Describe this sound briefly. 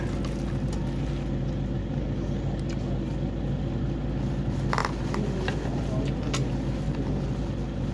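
Steady mechanical hum with a few short clicks and clinks.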